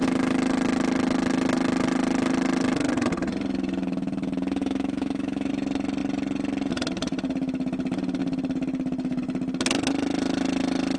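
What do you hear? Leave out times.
Riding lawn mower engine running through a homemade four-tip exhaust, a loud steady drone. Its pitch dips and comes back up several times as the throttle changes.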